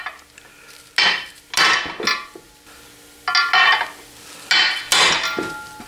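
A hammer tapping an 18 mm socket, used as a driver, on a steel needle-bearing sleeve to seat it in a motorcycle swing arm's pivot bore. There are about a dozen sharp metal taps in short clusters of two or three, each ringing briefly. These are the last taps that set the sleeve just below the ledge inside the bore.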